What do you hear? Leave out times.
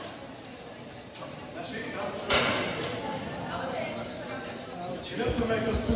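Indistinct talking in an echoing room.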